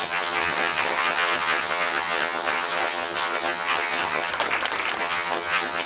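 Audience applauding: dense clapping that breaks out at once and holds steady.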